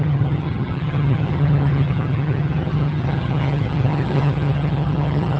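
Motorcycle running at a steady speed during a ride: a continuous low drone with no breaks.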